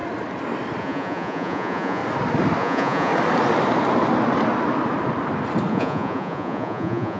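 Street traffic noise: a steady hiss of road vehicles that swells gently around the middle and eases off again.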